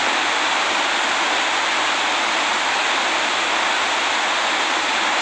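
Steady, loud rushing hiss with no rhythm or pitch, which cuts off suddenly near the end.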